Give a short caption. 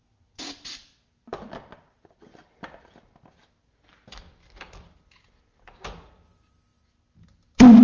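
Two short hisses of carburetor cleaner sprayed into a potato cannon's combustion chamber, some clicks and knocks of handling.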